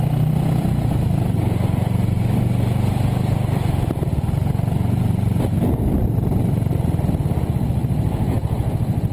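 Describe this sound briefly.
Freshly rebuilt 1978 Yamaha XS400's air-cooled 392 cc parallel-twin engine running under way, heard from the rider's seat.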